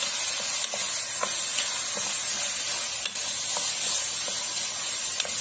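Beef cubes and onions sizzling in hot fat in a metal pot while being stirred with a wooden spoon: a steady hiss with small scattered pops and spoon scrapes.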